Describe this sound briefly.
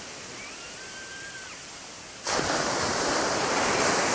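Atlantic Ocean surf breaking and washing up a sandy beach, a continuous rush of waves.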